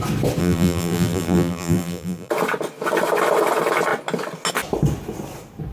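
Metal spoon stirring flour and oil in a stainless steel mixing bowl: quick, repeated scraping strokes of the spoon against the bowl, with sharp clinks here and there.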